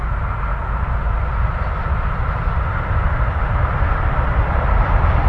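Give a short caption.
Freight train of tank wagons rolling past at a distance: a steady rumble of wheels on rails that grows gradually louder.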